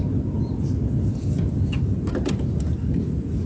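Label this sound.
fishing gear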